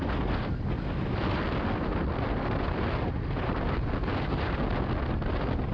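Wind blasting across the microphone of a camera on a road bike travelling at about 46 km/h: a loud, steady rush with no let-up.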